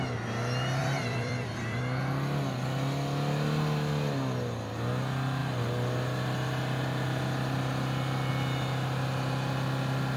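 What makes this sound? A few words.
truck engine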